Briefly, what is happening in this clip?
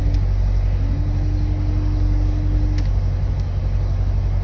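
Car engine idling with a steady low hum, heard from inside the cabin.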